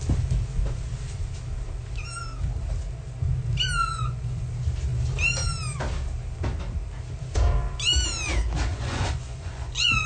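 Young kittens, about four weeks old, meowing: five high-pitched cries, each rising then falling, about two seconds apart. There is a sharp knock a little before the fourth meow, the loudest sound in the stretch.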